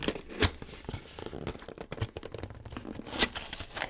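A cardboard shipping box being opened by hand: cardboard scraping and crinkling, with scattered sharp clicks and rips and one louder crack near the end.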